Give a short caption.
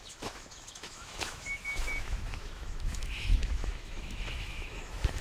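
Footsteps of a hiker walking on a sandy, gritty bush track, irregular steps with low thuds of the footfalls.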